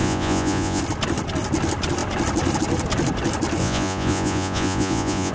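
Vintage Crossley stationary engine running, with a steady beat of about four pulses a second and a light ticking over it. The sound drops out for an instant near the end.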